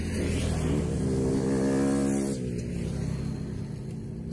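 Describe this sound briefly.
A motor vehicle passing on the adjacent road.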